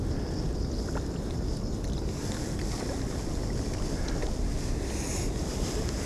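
Wind buffeting the microphone: a steady low rumbling rush with no other clear event.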